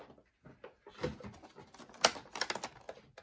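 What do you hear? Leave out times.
Clear plastic blister tray of a trading-card collection box being handled and pried open by hand.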